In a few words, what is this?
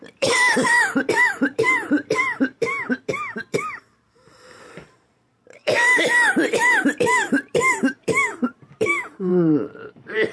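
cough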